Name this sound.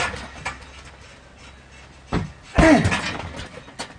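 punching bag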